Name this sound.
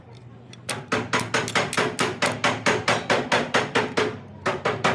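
hammer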